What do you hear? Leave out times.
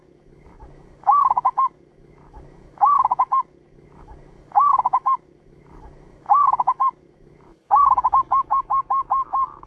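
Zebra dove (perkutut) cooing.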